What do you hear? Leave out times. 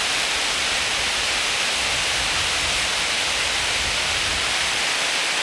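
Waterfall in full spring flow from snowmelt and heavy rain, water falling over rock ledges with a steady rushing.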